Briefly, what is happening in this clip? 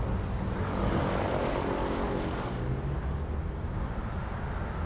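Street traffic noise, a steady rumble.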